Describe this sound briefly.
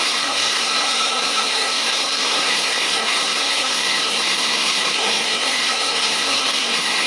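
Small high-speed Stirling engine running fast and steadily, a continuous mechanical whir and buzz, its speed climbing from about 2,400 to about 3,100 rpm.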